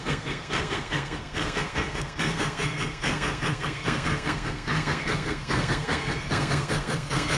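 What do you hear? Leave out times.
Steam locomotive Tweetsie #190, a Baldwin 4-6-0, working hard with a steady rhythmic chuff of exhaust and steam hiss, growing louder as it approaches.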